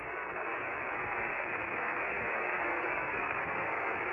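Band-noise hiss from a ham radio receiver on a 40-metre single-sideband voice frequency between transmissions, swelling over the first second and then steady.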